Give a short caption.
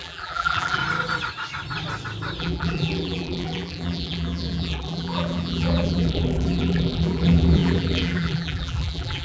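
Caged budgerigars chirping and chattering, a continuous stream of short high chirps.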